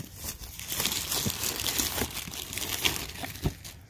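Hands rubbing and sliding on a cardboard mailer box as it is turned around, a scraping rustle with a few light knocks against the cardboard.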